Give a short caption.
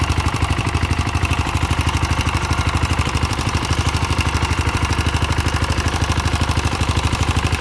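Rotary tiller engine running steadily while the tiller works the soil.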